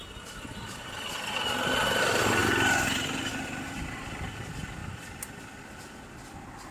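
A motor vehicle passing on the road, its sound rising over a couple of seconds, peaking about two and a half seconds in, then fading, over steady traffic noise.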